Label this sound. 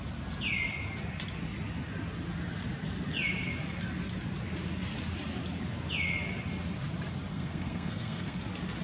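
bird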